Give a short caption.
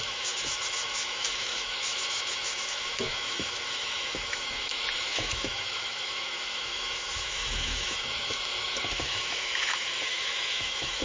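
Aerosol can of 3M Super 77 spray adhesive hissing in several short bursts as it is sprayed onto plywood, with a few sharp clicks and knocks.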